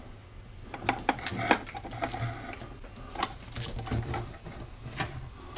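Scattered knocks and clatter as a plastic vacuum-cleaner blower housing and its hose are handled and shifted on a workbench, about half a dozen separate clunks.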